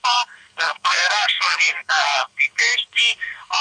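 Speech only: a man talking in Romanian over a telephone line.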